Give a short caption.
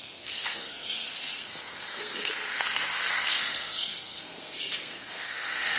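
Small electric drive motor and gears of an RC car whining as it drives.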